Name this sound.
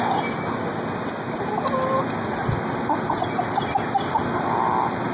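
chicken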